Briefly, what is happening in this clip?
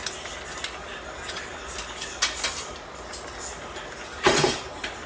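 A few scattered clinks and knocks of kitchen things being handled.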